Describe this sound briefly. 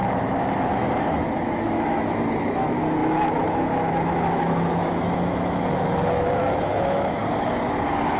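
Engines of a pack of enduro race cars running hard around an oval, a loud steady din, with engine notes sliding up and down as cars go by.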